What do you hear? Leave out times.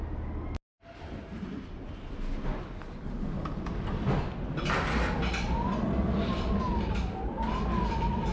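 Electric pallet truck being driven: its drive motor whines, the pitch rising and falling with speed, over a low hum and knocks and rattles from the wheels and forks running over the floor.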